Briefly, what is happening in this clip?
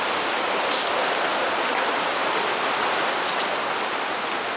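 Steady rushing outdoor noise with a few sharp clicks and knocks scattered through it, the clicks from footsteps on a dirt trail.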